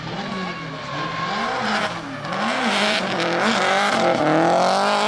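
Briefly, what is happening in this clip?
Turbocharged Subaru EJ20 flat-four in a rear-drive Impreza WRX STI drift car, fitted with an external wastegate and screamer pipe. The engine revs up and down over and over through the drift while the tyres squeal and skid.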